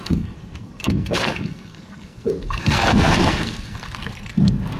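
Shallow water splashing as a hooked northern pike thrashes at the surface, in several short splashes with the longest and loudest about three seconds in.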